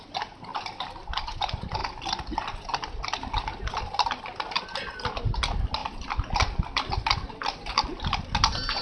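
Hooves of several horses clopping on a wet paved road as they walk past: a steady, uneven run of hoof strikes overlapping from more than one horse.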